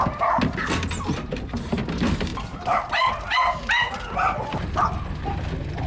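Dogs barking, with a few barks near the start and a quick run of about five barks a little past the middle.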